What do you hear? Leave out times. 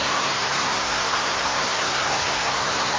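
Steady rain, an even dense hiss.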